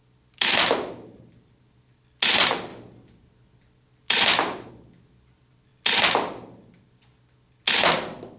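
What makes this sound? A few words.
airsoft gun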